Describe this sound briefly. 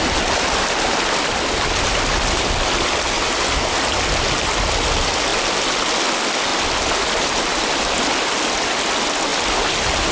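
Mountain river rushing steadily, a constant broad hiss of moving water.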